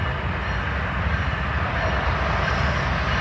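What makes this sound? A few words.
train horn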